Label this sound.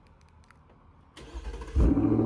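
car exhaust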